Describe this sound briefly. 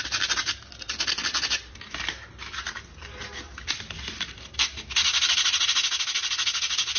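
The domed bottom of an aluminium drink can being rubbed on 240-grit sandpaper.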